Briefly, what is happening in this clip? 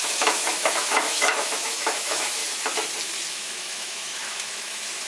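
Cornstarch-dusted chicken pieces sizzling in oil in a skillet over low heat, with a few sharp clicks of metal tongs against the pan as the pieces are turned.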